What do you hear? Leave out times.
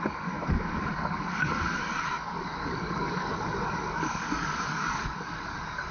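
Scuba diver's regulator breathing heard underwater: a steady muffled rumble of bubbles.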